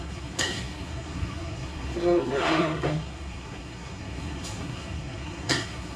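Cookware being handled at a kitchen counter: two sharp clinks of pots or dishes, over a steady low hum. About two seconds in, a brief pitched tone that bends slightly is the loudest sound.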